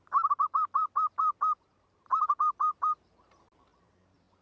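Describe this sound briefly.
Zebra dove calls.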